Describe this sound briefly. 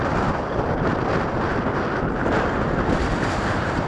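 Wind buffeting the microphone of a camera riding on a moving mountain bike, over the constant rattle and crunch of the bike's tyres on a rocky dirt trail, with irregular bumps and jolts throughout.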